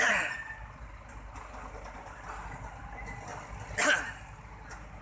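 Heavy truck engine running with a steady low rumble, broken twice, about four seconds apart, by a sudden loud sharp sound that falls in pitch.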